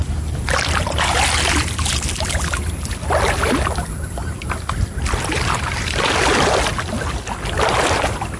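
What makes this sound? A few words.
water splashing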